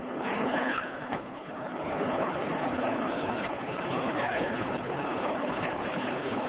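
T10-15 concrete block making machine running, a dense steady mechanical clatter with a few sharp knocks, as the press forms the blocks and the fresh blocks are pushed out onto the pallet conveyor.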